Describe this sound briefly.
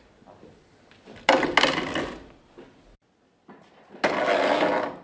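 Long hand-turned pump auger with a spoon-shaped bit scraping through the bore of an oak trunk as it is widened.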